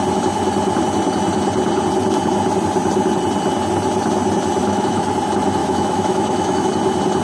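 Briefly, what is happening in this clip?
Beko front-loading washing machine spinning its drum steadily at speed, a constant motor whine and hum with no change in pitch: the spin of a cotton programme set to 600 rpm.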